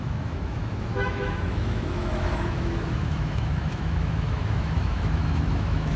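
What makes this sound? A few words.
car horn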